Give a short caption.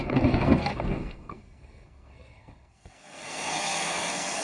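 A car running off the road into brush.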